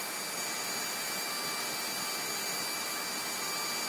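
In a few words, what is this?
cargo loader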